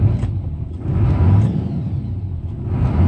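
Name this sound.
truck engine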